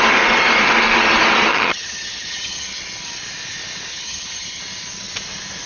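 Wyze robot vacuum running, a steady hissing whir from its suction fan and brushes, which drops sharply to a fainter hiss about two seconds in.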